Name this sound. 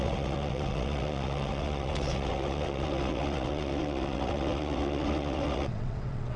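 boat motor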